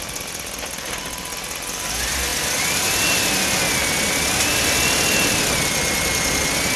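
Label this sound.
RC truck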